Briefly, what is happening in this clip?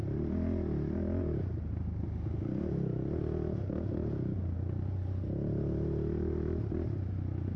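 450cc single-cylinder four-stroke race ATV engine revving hard, its pitch repeatedly rising and falling with the throttle as the quad is ridden over rough dirt trail.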